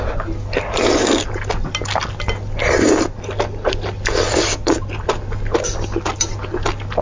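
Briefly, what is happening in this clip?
Close-miked eating: chewing and biting on hot pot meat and enoki mushrooms, with wet mouth sounds and chopsticks clicking and scraping against the metal pot. Several louder drawn-out mouth noises come in between, over a steady low hum.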